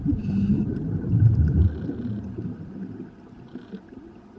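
Underwater sound through a camera housing: a scuba diver's exhaled bubbles from the regulator, a low, uneven bubbling that is loudest in the first half and then fades. A few short, faint hisses come in later.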